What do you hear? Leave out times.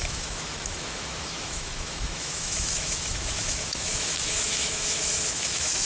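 Dry grass stems rustling and crackling as they are handled.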